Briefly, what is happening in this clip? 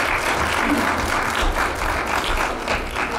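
Congregation applauding.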